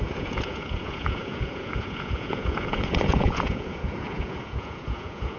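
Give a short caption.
Mountain bike rolling fast downhill on a tar road, with wind rushing over the microphone, tyre noise and scattered small rattling clicks.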